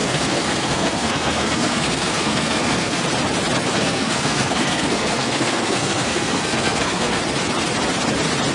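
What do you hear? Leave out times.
Waterfall: water falling steadily into a pool, an even rushing noise that does not change.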